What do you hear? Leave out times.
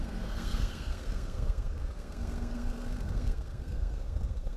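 Vintage Vespa Super 150 two-stroke scooter riding steadily in traffic, its engine running under heavy wind rumble on the helmet-mounted microphone.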